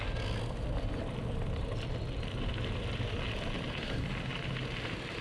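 Mountain bike riding along a dirt trail: tyres crunching and crackling over grit and dry leaves, with small rattles from the bike over a steady low rumble.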